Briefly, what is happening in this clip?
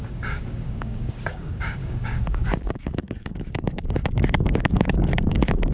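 Harness-mounted action camera on a wire-haired fox terrier: a low rubbing rumble with a few short whines from the dog.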